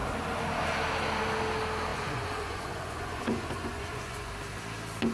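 A hand slapping a sticker flat onto a large wooden sign: two sharp knocks on the wood, the second louder, about two seconds apart in the second half. Before them a rushing noise swells and fades.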